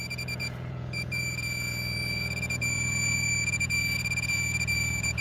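Handheld metal-detecting pinpointer sounding a high tone: a few quick chirps at first, then an almost unbroken tone from about a second in, the signal that its probe is right on buried metal in the hole, here a piece of copper pipe. A steady low hum runs underneath.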